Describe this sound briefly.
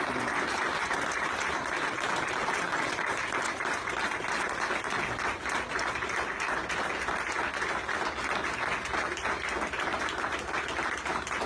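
Audience applauding.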